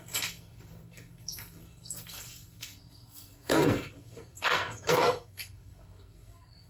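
Handling noises in a small tiled bathroom: a few faint knocks, then three short, loud knocks and splashes about three and a half, four and a half and five seconds in, as a plastic stool is tipped on the tile floor and a wet baby macaque is handled during its bath.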